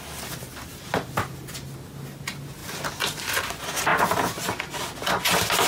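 Pages of a hardcover picture book being handled and turned: a few soft taps about a second in, then faint paper rustling that grows fuller over the last few seconds.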